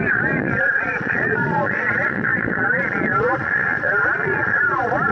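A distant station's voice received through a Kenwood TS-50 transceiver's speaker, distorted and hard to make out, over steady radio static.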